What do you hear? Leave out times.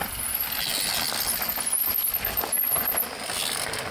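Mountain bikes passing on a dirt and gravel trail: tyres crunching over loose stones, with sharp clicks and rattles from the bikes. The sound changes abruptly several times.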